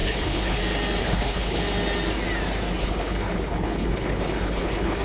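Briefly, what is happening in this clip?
Chainsaw revving in several bursts as it cuts.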